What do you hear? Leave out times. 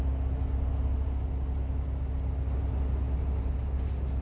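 Franchised bus running at a steady speed, heard from inside the cabin: a constant low engine and road rumble with a steady hum, and light rattles now and then.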